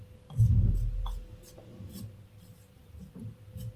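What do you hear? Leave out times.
Yuma safety razor with a Shark double-edge blade scraping through lathered stubble on the neck in many short strokes.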